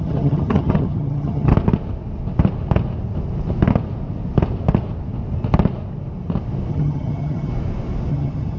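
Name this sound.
fireworks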